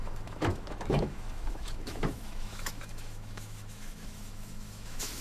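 Nissan X-Trail's door handle pulled and the latch clicking open, then a few more clicks and knocks as the door swings open, over a low steady hum.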